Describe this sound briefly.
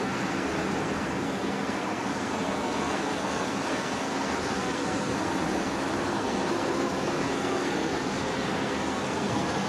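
A line of motorhomes driving past one after another, a steady mix of engine hum and road noise.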